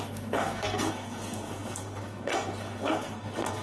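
Cut corn pieces being tossed in potato starch in a stainless steel mixing bowl: about six irregular knocks and clatters as the pieces and bowl are shaken.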